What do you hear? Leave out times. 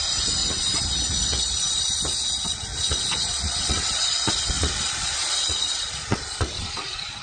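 Angle grinder cutting into a concrete block wall, scoring out the opening for an electrical box. It runs loud with a high whine in two long cuts.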